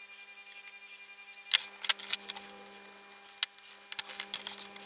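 Sharp clicks and taps of soldering work at the bench: the soldering iron, solder reel and frame plate being handled on a cutting mat, coming in two short clusters about two and four seconds in, over a faint steady hum.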